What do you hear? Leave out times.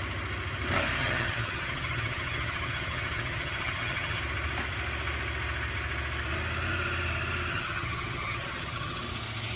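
Husqvarna Norden 901's parallel-twin engine idling just after being started.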